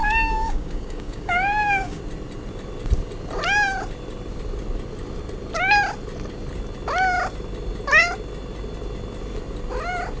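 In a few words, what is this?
cat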